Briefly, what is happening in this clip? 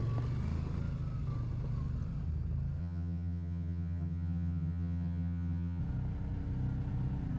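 Side-by-side UTV engines running in a steady low drone.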